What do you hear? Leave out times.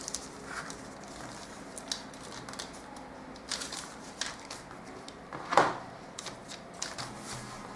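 Brown pattern paper handled and slid across a table: scattered light rustles and crinkles.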